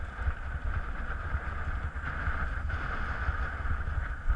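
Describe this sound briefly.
Wind buffeting on an action camera's microphone and the rolling noise of a mountain bike riding downhill.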